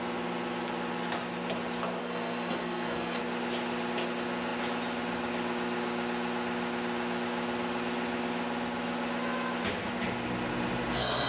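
A steady hum made of several low steady tones, with scattered faint clicks. One tone drops out about nine and a half seconds in, and a brighter, noisier sound joins near the end.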